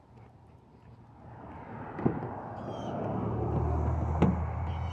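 A vehicle passing by on the street: engine and tyre noise swell from about a second in and fade near the end, with two sharp clicks along the way.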